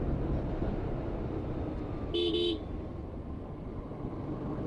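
Motorcycle engine and road noise while riding, with one short horn beep in two quick pulses about two and a half seconds in, while passing a three-wheeler.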